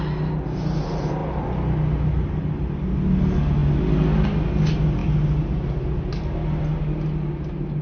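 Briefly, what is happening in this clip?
Close-up eating sounds of someone biting and chewing boiled chicken dipped in sauce.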